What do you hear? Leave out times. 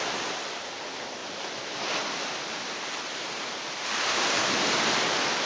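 Sea waves breaking and washing up the shore.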